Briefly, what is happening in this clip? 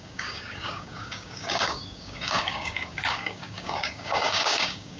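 Cardboard packaging handled and opened by hand: irregular clicks, taps and crinkles.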